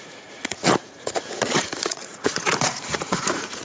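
Packing tape being slit and torn off a cardboard box, the cardboard flaps crinkling: an irregular run of sharp crackles and snaps.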